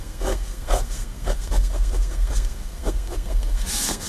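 Fineliner pen scratching short hatching strokes on sketchbook paper, faintly, about three strokes a second.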